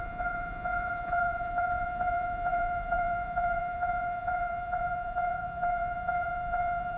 Traffic Sound, In the railway level crossing, Trains traveling through, Small village
Sony PCM D50+ Soundman OKM II
26 July 2014, 18:49